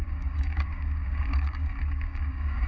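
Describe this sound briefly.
Wind buffeting the microphone of a bike-mounted camera as the bike rides fast over a dirt forest trail, with rattles and knocks from the rough ground throughout.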